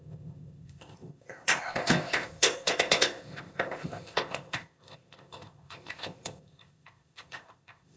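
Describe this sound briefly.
Irregular clicks, knocks and rattles of hands working the plastic wiring harness and connectors at a washing machine's drive motor.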